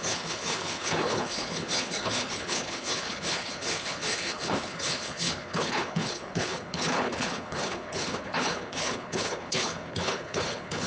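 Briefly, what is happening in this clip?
Hand wire brush scrubbing a freshly MIG-welded aluminium plate, cleaning the weld.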